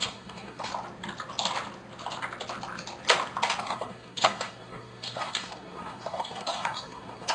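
Typing on a computer keyboard in irregular bursts of key clicks, with two louder key strikes about three and four seconds in.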